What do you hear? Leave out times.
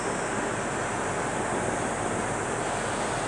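Steady rush of water and wind from the deck of a small car ferry under way, with a faint low drone from the ship's engine underneath.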